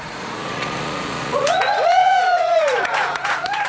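Honda EX1000 portable generator's small four-stroke engine pull-started by its recoil cord, catching at once and running with a steady hum. From about one and a half seconds in, several drawn-out voices glide up and down over it.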